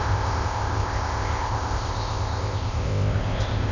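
Outdoor street ambience: a steady low rumble under a faint, even background wash, with no distinct events.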